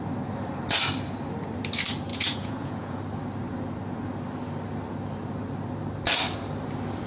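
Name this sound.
air pistol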